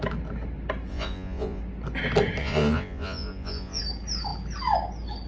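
Light metal clicks and taps of channel-lock pliers working on the faucet's braided supply-line fittings, with a clattery moment about halfway through. This is followed by a quick run of short, high, falling squeaks.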